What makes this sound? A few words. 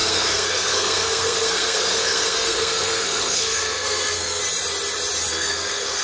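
table saw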